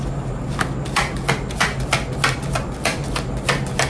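A deck of tarot cards being shuffled by hand: a regular run of light clicks, about three a second, starting about a second in.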